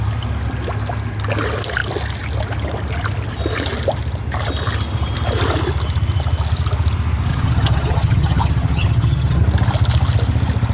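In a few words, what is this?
water sloshing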